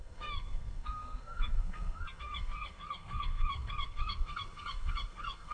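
Gull giving its long call: a few drawn-out notes, then a fast run of short yelping notes, about four a second, over a low rumble.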